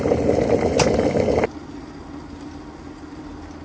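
Electric kettle coming to the boil, a dense rolling rumble that stops abruptly a little under two seconds in, leaving only a faint low hum. A single sharp click sounds about a second in.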